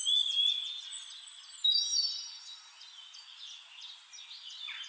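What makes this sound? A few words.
songbird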